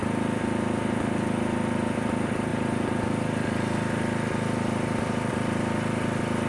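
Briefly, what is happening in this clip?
Murray lawn mower's small engine running steadily at one constant speed while bagging leaves.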